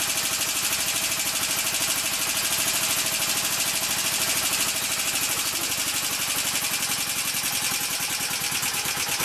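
Honda Super Dream parallel-twin motorcycle engine running poorly just after starting, firing on the left cylinder only.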